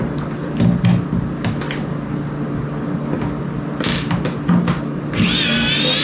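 Electric precision screwdriver whirring as it turns a small phone screw, starting near the end with its pitch rising. Before that, a few light clicks and taps of the tool and parts being handled.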